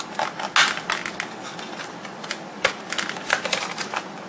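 Sealed lock packaging being handled and worked open by hand: a sharp click under a second in, then scattered lighter clicks and taps with faint crinkling.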